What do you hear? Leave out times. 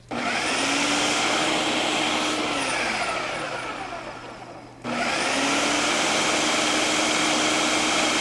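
Ninja food processor's motor chopping collard greens into pesto, in two runs.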